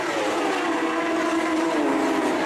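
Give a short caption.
Racing sport motorcycles at full throttle, engine pitch climbing and dropping with the gear changes.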